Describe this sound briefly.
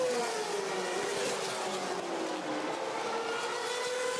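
Formula One cars' 2.4-litre V8 engines passing at speed one after another, each engine note falling in pitch as the car goes by, over a steady hiss from tyres on the wet track.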